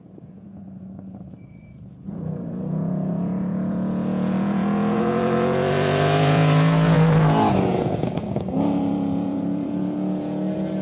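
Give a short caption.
Two rally cars passing one after the other at speed on a dirt stage.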